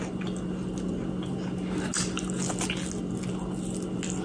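Close-miked eating sounds of a barbecue rib being chewed, with faint wet clicks and one sharper smack about two seconds in, then biting into the meat on the bone near the end. A low steady hum sits underneath.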